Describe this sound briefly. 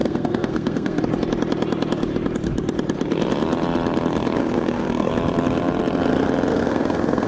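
Radio-controlled model warbird's engine running on the ground.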